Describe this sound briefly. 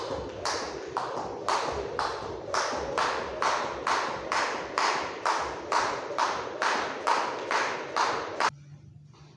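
A skipping rope striking a padded floor mat as a man jumps, with his feet landing.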